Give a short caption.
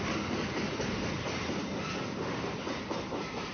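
Freight train of flatcars loaded with steel coils rolling past, the wagons' wheels rattling and clacking over the rails. It is loud.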